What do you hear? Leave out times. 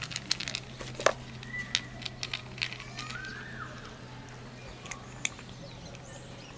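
A cat crunching dry kibble.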